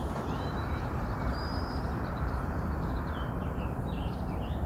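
Small birds give a series of short, high whistled chirps, some falling in pitch, over a steady low outdoor rumble.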